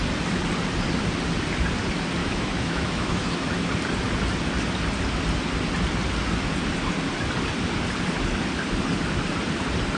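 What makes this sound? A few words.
cat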